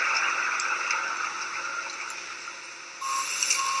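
Construction-site background noise from the played video: a steady hiss that fades away. About three seconds in, after a cut to a concrete mixer truck discharging, the noise returns louder with a few short, high, even-pitched beeps.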